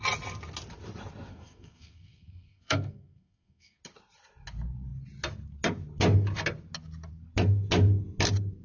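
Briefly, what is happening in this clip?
Hammer tapping a long metal bar held against the rear output oil seal of a Turner T5A gearbox, to drive the old seal out of its housing.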